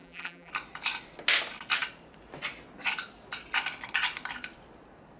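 Small metal parts clicking and scraping in irregular short strokes: an Allen key turning the mounting screw as a Beachtek DXA-MICRO-PRO adapter is fixed onto its mount.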